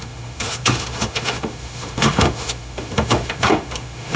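Clicks and knocks of a NuBus video card being handled and fitted into its slot inside a Macintosh IIcx case: about eight short taps, the sharpest a little past two seconds in and near the end.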